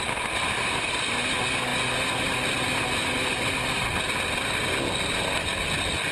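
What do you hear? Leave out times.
Engine of a winged 500cc micro sprint car at racing speed, heard from the cockpit over steady rushing noise. Its pitch climbs several times as it accelerates and holds steady in between.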